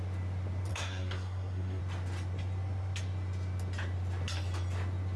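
A track-laying machine running with a steady low drone, while irregular sharp metallic clinks and clanks come from the steel rails moving through its guides and over the sleepers.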